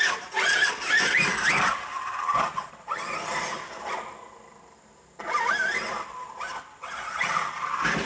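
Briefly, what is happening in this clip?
Losi DBXL-E 2.0 large-scale electric RC buggy driven hard over grass and dirt: the brushless motor whines, rising and falling in pitch with bursts of throttle, over tyre and dirt noise.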